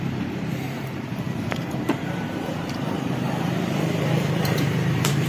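A steady low mechanical hum, with a few faint clicks and rustles from hands handling wires and small LED light modules.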